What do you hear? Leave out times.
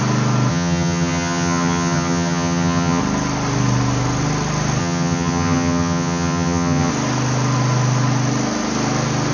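Small engine of a propane-powered walk-behind floor burnisher running steadily at working speed, its pad spinning against the tile floor, a loud, even drone.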